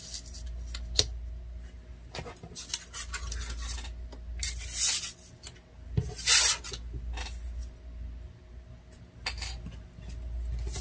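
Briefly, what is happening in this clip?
Paper craft materials (photo prints and cardstock) being handled on a table: irregular short rustles, slides and light taps.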